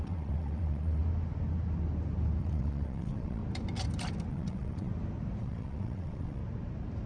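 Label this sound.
car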